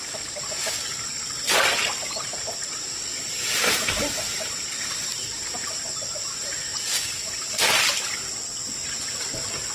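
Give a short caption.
Outdoor rural ambience: a steady high-pitched hum with half a dozen sharp, short knocks or clicks scattered through it.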